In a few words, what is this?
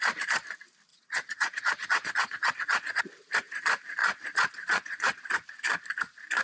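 handsaw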